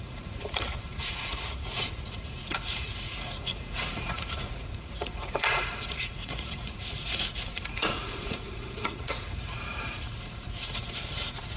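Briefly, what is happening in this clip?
Scattered clicks, knocks and scrapes of tools and engine parts being handled in a car's engine bay, over a steady low hum.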